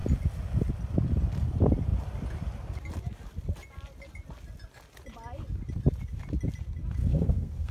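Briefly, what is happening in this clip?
Wind buffeting the microphone in uneven low gusts, with faint voices in the background.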